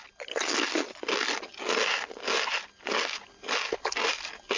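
Ruffles ridged potato chips being crunched and chewed, a run of sharp crunches about twice a second.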